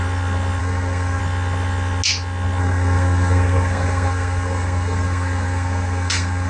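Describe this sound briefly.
Steady electrical mains hum on the recording, low and unbroken, with three short clicks.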